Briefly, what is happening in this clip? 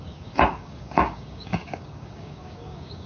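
Knife slicing a green bell pepper into strips on a wooden cutting board.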